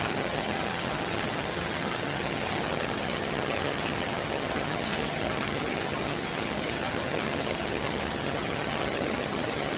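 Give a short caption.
Steady downpour of monsoon rain, an even wash of noise.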